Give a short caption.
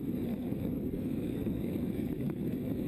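Motorcycle engine running steadily as the bike is ridden slowly along a rough dirt track.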